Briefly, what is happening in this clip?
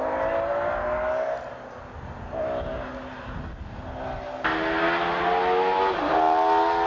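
Jiotto Caspita's Judd V10 racing engine revving hard as the car drives past on a circuit, its pitch rising and falling as it accelerates and changes gear, over a few passes with abrupt cuts between them.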